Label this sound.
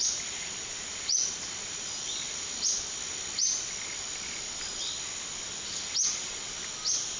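birds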